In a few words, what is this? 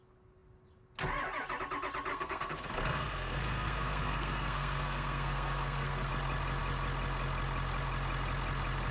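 diesel engine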